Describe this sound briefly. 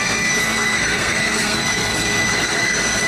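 Small handheld electric massager running, a steady motor whir with a thin high whine over it.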